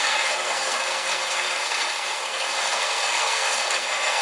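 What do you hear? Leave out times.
Drill press running, its bit cutting into steel square tubing and flat strap, a steady grinding drilling sound without a break.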